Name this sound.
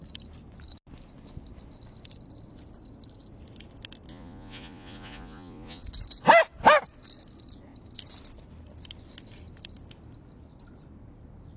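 dog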